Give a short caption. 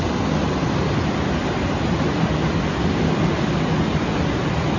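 Steady rush of a brook flowing through a narrow rocky marble gorge, an even, unbroken noise.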